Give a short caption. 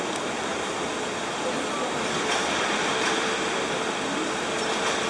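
Passenger coaches rolling slowly past, moved by a TEM18D diesel shunting locomotive, with a continuous rumble and a steady hum.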